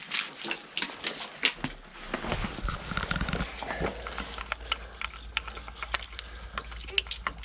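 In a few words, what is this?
dripping fuel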